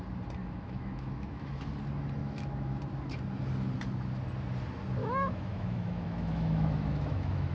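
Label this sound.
cat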